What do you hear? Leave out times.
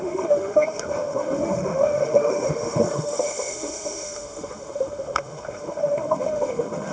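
Scuba regulator exhalation bubbles gurgling and burbling underwater.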